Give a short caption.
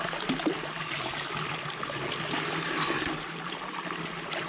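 Water running from a PVC pipe into a homemade hydrocyclone bowl made from an old Weber, swirling and draining through its centre outlet in a steady trickling rush.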